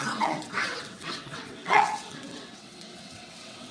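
Small dogs barking and yipping in rough play: a handful of short, sharp calls that fall in pitch, coming in the first two seconds, the loudest at about two seconds in.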